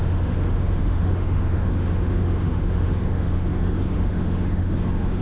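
Steady low rumble of road and engine noise inside a moving Hyundai's cabin, driving on a highway.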